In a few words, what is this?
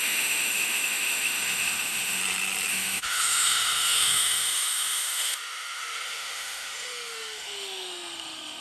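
grinder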